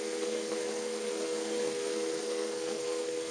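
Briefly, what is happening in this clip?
Jetcat PTH-2 turboshaft turbine and rotor of a radio-controlled Vario Alouette II helicopter running steadily in flight, heard from a camera mounted on the helicopter: a constant hum of a few steady tones over a broad, even hiss.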